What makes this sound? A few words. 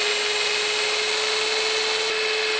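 drill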